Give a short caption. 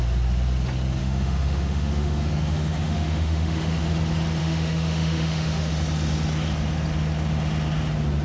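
Truck engine running steadily at a low, even pitch.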